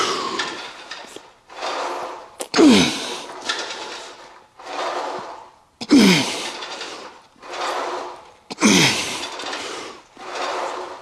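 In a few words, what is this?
human breathing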